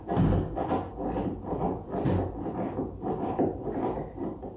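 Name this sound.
screwdriver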